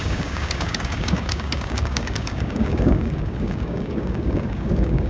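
Autumn rain falling, with scattered drops ticking close by over a low, steady rumble.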